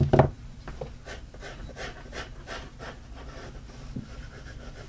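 Pencil drawing on paper, heard close. First a brushing rub as a hand sweeps across the sheet, then a run of short, scratchy pencil strokes, about three a second.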